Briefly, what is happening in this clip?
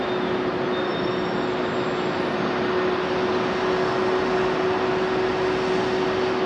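Steady machine drone with one constant hum in it, even in level and unchanging in pitch.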